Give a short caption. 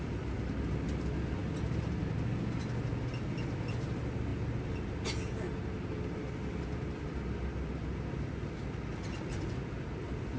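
Scania K400IB coach's rear-mounted diesel engine running, heard from inside the passenger cabin as a steady low rumble that swells and eases slightly.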